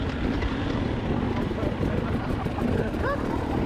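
Two-stroke enduro dirt bike being ridden along a trail, heard from on board: engine running steadily under a dense low rumble of riding noise.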